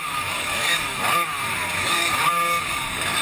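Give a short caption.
Racing kart engine heard onboard at close range, revving up and dropping back again and again as the kart is driven hard around a dirt oval.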